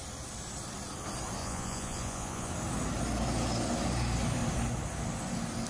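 A road vehicle driving past, its low rumble swelling to a peak about three and a half seconds in and then fading. It sits over a steady hiss, recorded through the Nikon Coolpix P510's built-in microphone.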